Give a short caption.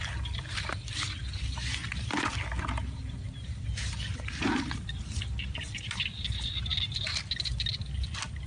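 Open-air field ambience: a steady high, rapidly pulsing chorus.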